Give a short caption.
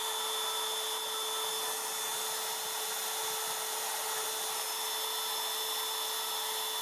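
Spindle of a Fireball V90 CNC router running with a steady whine while drilling a copper-clad circuit board.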